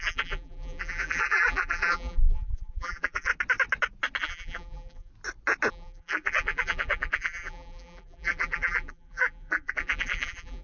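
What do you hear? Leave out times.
Dolphin burst-pulse calls: rapid click trains that run together into buzzy, quacking chitters.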